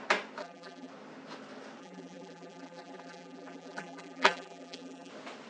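Clicks and knocks from audio cables and connectors being handled and plugged in, with a louder knock about four seconds in, over a faint steady hum.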